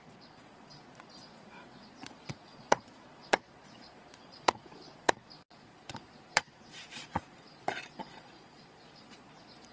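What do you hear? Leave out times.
A large knife chopping a plucked duck into pieces on a thick wooden chopping block: sharp, irregular chops, sometimes two or three in quick succession, with short pauses between.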